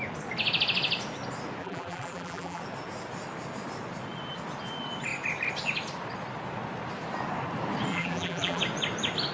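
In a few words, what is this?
songbird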